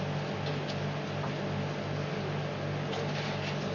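Steady low mechanical hum, like a fan or motor running, with a few light clicks and rustles as a plant pot and cuttings are handled.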